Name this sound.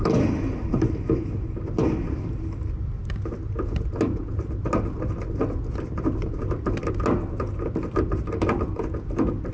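handling noise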